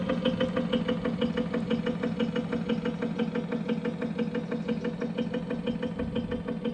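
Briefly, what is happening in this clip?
Sound module in an RC model cutter playing a simulated ship's diesel engine.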